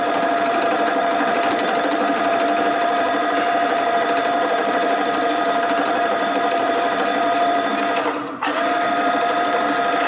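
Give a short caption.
Simplicity 12-needle felting machine running steadily, its needles punching wool into the batting.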